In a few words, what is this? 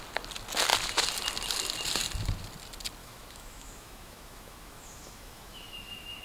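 footsteps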